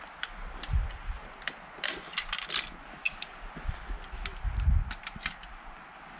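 Light metallic clicks and clinks from a hunting rifle being handled, bunched in a quick cluster about two to three seconds in, with scattered single clicks and a couple of soft low thumps around them.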